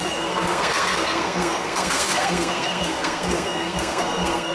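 Axial closed die rolling forging machine running with a steady mechanical hum that pulses about three times a second, with two short hissing bursts about one and two seconds in as the hot billet is worked.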